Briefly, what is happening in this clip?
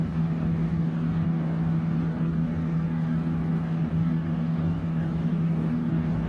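A steady low machine hum with an even hiss underneath, unchanging throughout.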